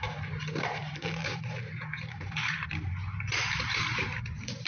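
Crinkling and crackling of a plastic mailer bag and a small cardboard box being handled and opened by hand, in irregular rustles with a few sharper crinkles, the loudest near the end.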